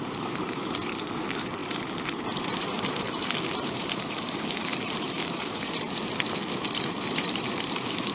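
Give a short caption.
Screw-on gas cartridge stove burner running steady and loud under a frying pan.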